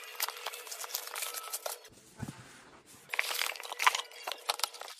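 Crumpled packing paper crinkling and cardboard rustling as boxed action figures are handled and lifted out of a shipping box, an irregular run of crackles and sharp clicks. A faint steady hum sits underneath.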